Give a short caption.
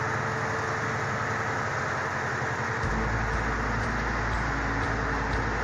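Scania 143's V8 diesel engine idling steadily. It is being run to recharge its batteries after standing unused for a long time.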